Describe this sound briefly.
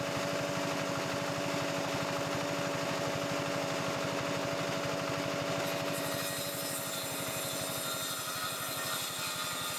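A homemade chain-driven table saw's circular blade rips lengthwise through a wooden plank, a loud, steady cutting noise.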